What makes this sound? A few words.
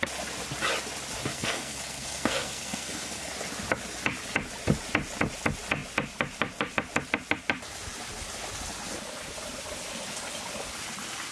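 knife chopping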